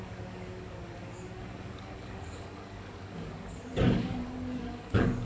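Two knocks or thumps, a little over a second apart, over a faint steady low hum.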